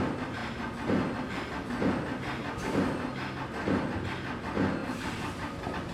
Ln., Sec., Zhongyang Rd., Tucheng Dist., New Taipei City - Sound of the Factory
Outside the factory, Sound of the Factory
Zoom H4n +Rode NT4
19 December 2011, 11:41